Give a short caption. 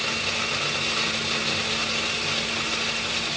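Countertop blender switched on at its highest speed, blending almonds and water into almond milk.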